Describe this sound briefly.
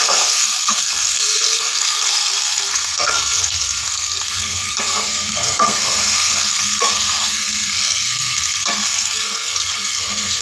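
Sliced onions sizzling in hot ghee in a metal pot, a steady hiss.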